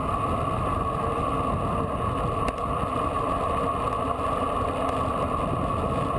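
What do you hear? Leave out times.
Wind rushing over the microphone of a bike-mounted camera on a fast road-bike descent.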